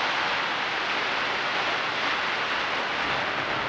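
Dense fireworks going off continuously along the sides of the Taipei 101 skyscraper, heard as a loud, steady crackling rush with no separate bangs.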